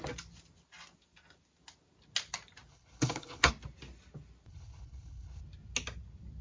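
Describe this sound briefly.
Typing on a slim computer keyboard: irregular soft key clicks with a handful of louder taps.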